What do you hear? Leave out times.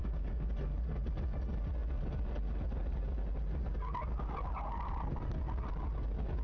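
Steady low road and engine rumble of a car driving, heard from inside the cabin through a dashcam.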